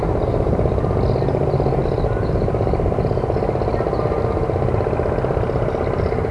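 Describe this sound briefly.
Rovan Baja Q 36cc two-stroke gasoline engine running steadily at idle while being broken in.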